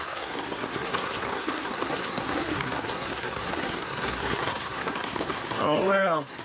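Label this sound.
rain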